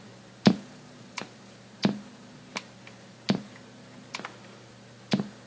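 Logitech desktop speaker popping just after being switched on: a loud pop about every one and a half seconds with a softer click between each, over a faint steady low hum. The owner takes the pops for a DC pulse reaching the speaker.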